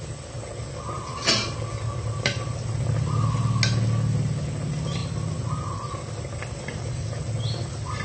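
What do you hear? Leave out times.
A metal spoon clinking and scraping against a clay cooking pot as simmering fish are stirred, a handful of sharp knocks.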